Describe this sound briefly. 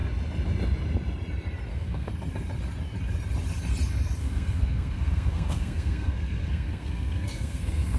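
A freight train hauled by two coupled 2ES6 electric locomotives approaches with a rising rumble.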